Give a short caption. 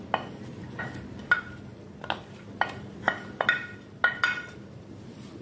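Wooden spoon knocking and scraping against glassware as chopped vegetables are scraped from a glass dish into a glass mixing bowl: about a dozen light clinks and knocks, several with a short glassy ring.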